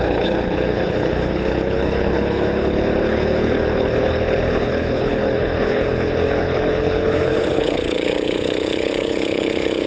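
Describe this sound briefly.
Sodi rental go-kart engine at racing speed, heard from an onboard camera, its pitch rising and falling with the throttle through the corners. The sound changes abruptly a few times where the recording cuts from one kart's camera to another.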